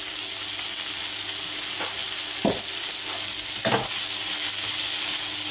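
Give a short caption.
Salagubang (June beetles) sautéing with tomatoes in a frying pan: a steady sizzle, with a wooden spatula stirring and now and then knocking or scraping against the pan.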